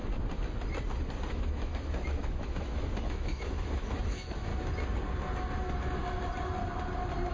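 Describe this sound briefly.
Freight cars rolling steadily past on jointed rail: a continuous clickety-clack of steel wheels striking the rail joints over a low rumble.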